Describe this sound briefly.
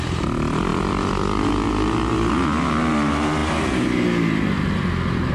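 Dirt bike engine being ridden hard, its pitch rising and falling over and over as the throttle is opened and closed, with other dirt bikes running close by.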